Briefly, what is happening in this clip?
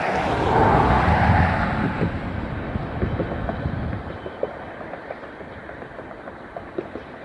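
Autorack freight train rolling past.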